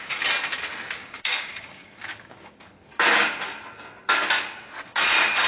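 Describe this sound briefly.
Steel bars clanking and scraping against each other as they are shifted and laid into place by hand, in a run of irregular metallic knocks and rattles with a short ringing after each, with quieter gaps between the clusters.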